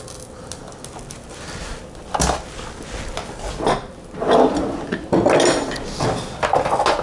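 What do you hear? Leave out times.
Dishes and kitchen utensils being handled on a stone counter.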